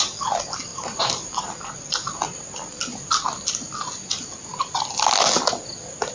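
Crisp crunching and chewing of a raw round green eggplant eaten whole, in many short crunches, with one loud crunching bite about five seconds in.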